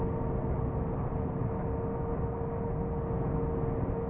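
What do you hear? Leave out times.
Volvo truck heard from inside its cab while cruising on a highway.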